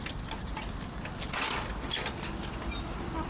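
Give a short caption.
Outdoor walking ambience.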